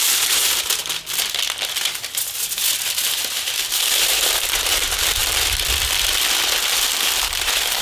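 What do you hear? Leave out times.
Aluminium foil and baking paper being folded and crimped by hand around a parcel: continuous crinkling and rustling.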